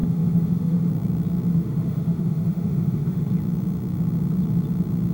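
Steady low background hum and rumble, even throughout, with no distinct call standing out.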